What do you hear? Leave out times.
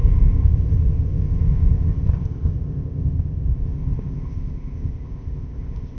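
Car driving slowly along a lane, heard from inside the cabin: a steady low rumble of engine and tyres on the road.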